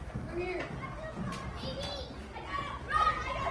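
Crowd of children playing, many young voices shouting and calling over one another, with a few louder cries near the end.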